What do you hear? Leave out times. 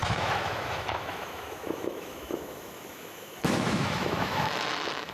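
Six-inch aerial firework shells going off.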